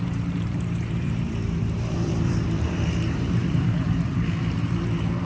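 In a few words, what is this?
engine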